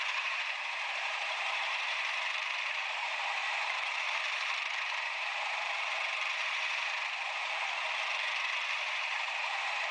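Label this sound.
model locomotive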